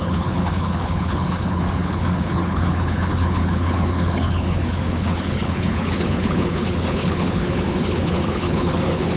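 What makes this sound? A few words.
combine harvester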